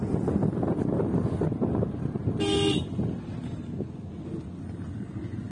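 A vehicle horn sounds once, briefly, a little under three seconds in, over a low rumble of wind and road noise that drops quieter after the toot.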